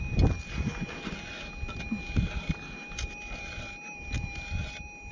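A pick digging into hard, stony red soil: a series of dull thuds and scrapes as it chops and rakes at the ground. A steady faint high tone runs underneath.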